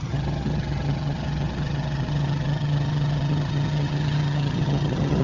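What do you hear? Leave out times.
Engine of a moving vehicle running at a steady speed.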